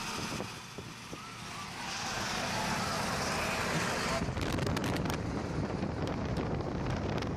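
Traffic noise heard from a moving car as it drives alongside and past a bus: steady road and engine rumble that grows louder about two seconds in, with a cluster of crackles on the microphone around the middle.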